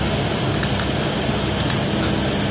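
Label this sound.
computer mouse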